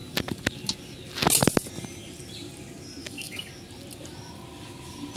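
Steel serving spoon clinking and scraping against a steel bowl and plate while curry is ladled out: a few light clicks, then the loudest clatter about a second in.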